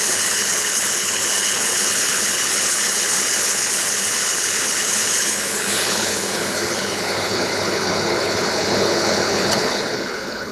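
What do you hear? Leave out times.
Angle drill with a 180-grit sanding disc running and sanding a wooden workpiece as it spins on a lathe, over the rush of the dust extraction. The drill's whine shifts in pitch a few times.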